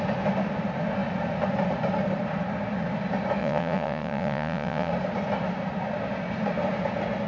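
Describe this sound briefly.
Loaded grain hopper cars of a freight train rolling past, a steady rumble and rush of steel wheels on rail.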